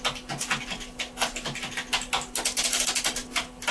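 Typing on a computer keyboard: irregular key clicks, a quick run of keystrokes in the second half, and one louder key strike just before the end.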